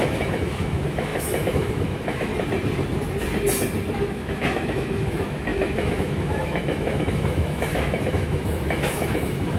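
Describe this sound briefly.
Freight train of SSR hopper wagons passing close by, a steady rumble of wheels on rails. Brief high-pitched wheel squeaks come now and then.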